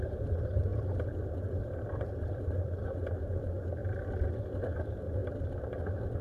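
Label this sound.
vehicle travel noise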